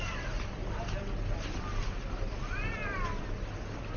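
A cat meowing twice, each call rising and then falling in pitch, over a steady low hum of street noise.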